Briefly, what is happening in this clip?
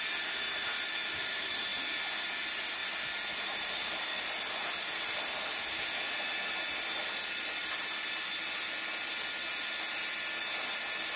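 Shop vacuum running steadily with a high hiss and a steady whine, its hose sucking dirt and debris off a boat's bare hull floor.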